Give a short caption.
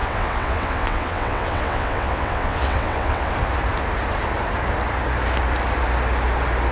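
Footsteps walking over a forest floor of moss, needles and twigs, with scattered irregular sharp clicks and snaps, over a steady low rumble.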